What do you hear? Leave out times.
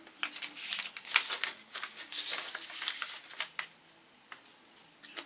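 A sheet of letter-size printer paper being handled, folded and creased by hand on a wooden table.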